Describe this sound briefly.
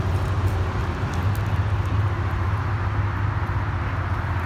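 A steady low rumble.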